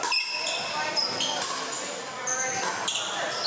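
Pickleball paddles striking a plastic ball in a rally: several sharp pops, some followed by a brief high-pitched tone, echoing in a large gym, with voices behind.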